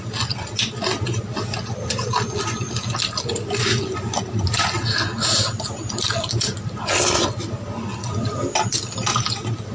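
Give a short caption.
Close-miked wet eating sounds: chewing, lip smacks and many small mouth clicks as rice and curry are eaten by hand, with the squish of fingers in the wet rice.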